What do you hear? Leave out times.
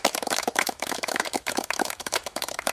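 A small group of people clapping their hands, many quick irregular claps running together.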